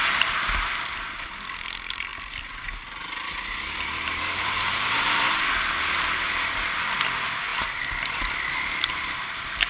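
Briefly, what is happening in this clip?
Dirt bike engine being ridden hard in a motocross heat.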